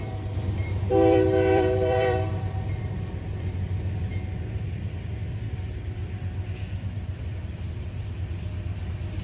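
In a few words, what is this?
train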